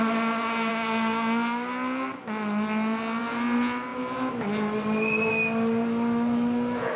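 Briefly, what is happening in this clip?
Race car engines at full effort.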